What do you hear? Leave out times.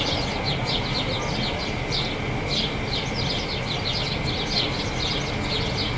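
Small birds chirping rapidly and continuously over a steady low rumble of distant traffic.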